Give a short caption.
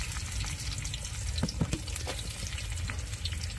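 Sliced onions sizzling in hot oil.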